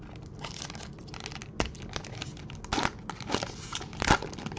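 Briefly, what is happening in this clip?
Foil wrapper of a Panini Prizm basketball card pack crinkling and tearing as gloved hands rip it open: a run of irregular crackles.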